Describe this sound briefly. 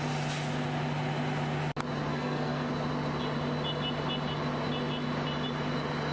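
Steady hum of a standing train's diesel engine idling, a low droning note with higher tones over it.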